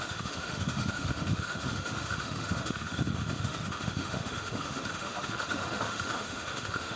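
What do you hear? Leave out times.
A small engine runs steadily at an even speed, a constant hum over a low rumble that swells slightly a few times.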